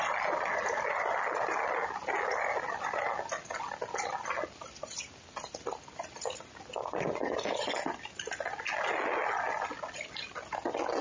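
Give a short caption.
Floodwater rushing and splashing as it runs over a road.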